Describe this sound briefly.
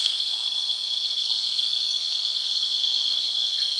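Dusk chorus of insects: a steady high-pitched trilling.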